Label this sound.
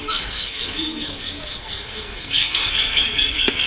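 bird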